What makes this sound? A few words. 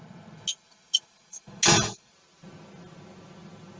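dartboard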